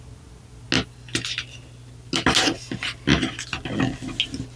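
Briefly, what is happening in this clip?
A sheet of paper being folded and creased by hand: faint, scattered crinkles and crisp clicks as the folds are pressed flat.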